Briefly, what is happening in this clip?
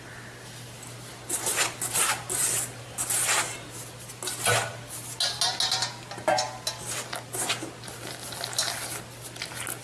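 Fingers mixing red rice flour with warm water in a stainless steel bowl, scraping and knocking against the metal, with clinks of a steel vessel on the rim.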